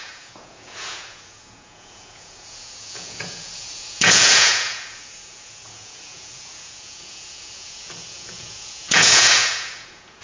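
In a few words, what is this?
pin nailer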